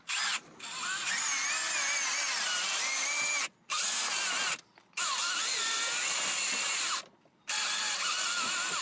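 A cordless drill with a step drill bit boring out a switch hole in a plastic dash panel. It whirs with a high, wavering squeal in about five runs of one to three seconds, stopping briefly between runs as the hole is stepped up.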